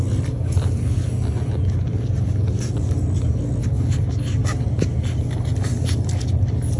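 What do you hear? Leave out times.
Week-old French bulldog puppies suckling: many small wet clicks and smacks.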